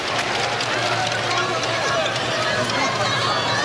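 Basketball arena crowd noise: many voices talking and calling out at once, steady in level, with no single sound standing out.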